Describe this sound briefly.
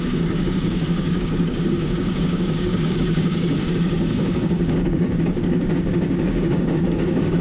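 1928 Lima Shay geared steam locomotive working at full power up a steep grade. Its exhaust and running gear make a steady, very loud sound.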